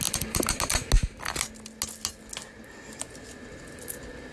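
Handling noise from the recording phone or camera being moved and repositioned: a quick run of sharp clicks and knocks over the first two and a half seconds, then mostly quiet, with one more knock at the very end.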